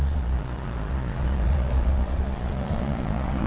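Road traffic: a steady low rumble that drops away about two seconds in, then a broad hiss of a vehicle passing grows louder near the end.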